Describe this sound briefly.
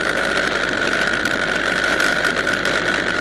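Motorcycle being ridden at a steady speed: engine and wind noise running evenly, with a constant high whine over it.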